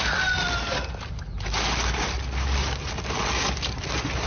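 Plastic bag rustling and crinkling as heads of cauliflower are handled and pulled out of it.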